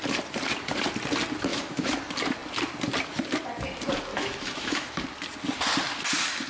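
Steak and marinade being shaken in a lidded plastic food-storage container: quick, irregular knocks of the meat against the plastic with liquid sloshing, and a bigger slosh about five and a half seconds in.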